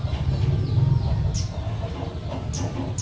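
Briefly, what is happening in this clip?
A broom sweeping the ground in several short, sharp strokes, while chickens cluck in the background.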